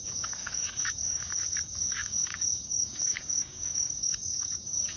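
Steady, high-pitched chorus of night insects, with a few faint clicks scattered through it.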